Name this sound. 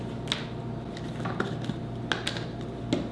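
hand tools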